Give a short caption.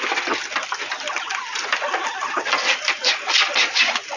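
Chickens clucking now and then.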